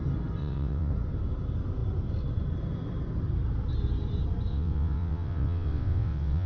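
Steady low rumble of a motor vehicle moving through street traffic.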